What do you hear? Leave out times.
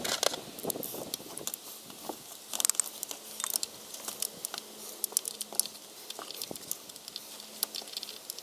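Hand tools clicking and knocking against metal engine parts, with a screwdriver working in a car's engine bay.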